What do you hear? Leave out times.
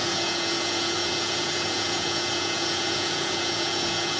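LPKF ProtoMat S62 circuit-board milling machine with its high-speed spindle running, milling copper traces into a printed circuit board. It makes a steady whine over a rushing hiss.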